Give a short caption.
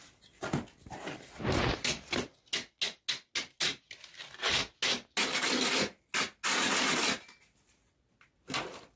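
A small metal scraper rasping against the crust of freshly baked tandoor naan in rapid strokes.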